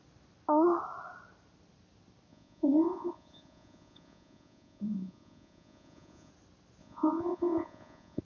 Sound effects > Human sounds and actions
Sex Doggy-Style Orgasm
Having sex with a woman- orgasm! Listen to this for some porn!
Orgasm, Sex, Porn, Moaning, Groaning